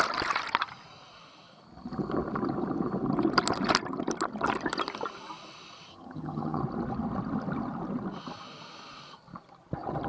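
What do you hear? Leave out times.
Scuba diver breathing through a regulator underwater.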